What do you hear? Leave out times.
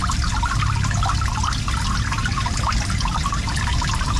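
Water trickling into a roadside storm drain through its metal grate, over a steady low rumble.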